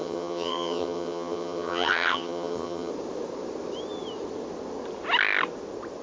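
Two short, harsh animal calls about three seconds apart, with a faint arched whistled note before each, over steady low background noise.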